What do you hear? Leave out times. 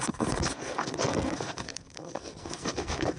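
Close rustling and irregular crackling clicks as a camera is pushed through dry grass and hanging roots into a kiwi burrow entrance, the grass and roots brushing against it.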